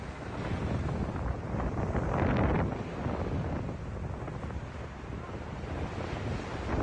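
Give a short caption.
Waves breaking on a beach, with wind buffeting the microphone.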